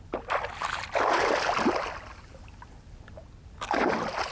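Water splashing and sloshing in bursts, about a second in and again near the end, from a just-caught pike moving in the water.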